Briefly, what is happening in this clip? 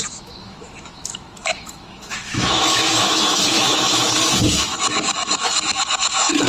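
Hands squelching and patting a marinated raw whole chicken in a stainless steel bowl, with a few small wet clicks.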